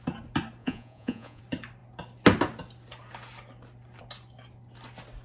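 Close-up eating sounds: a run of small clicks and smacks while chewing, with one louder, longer sound about two and a half seconds in.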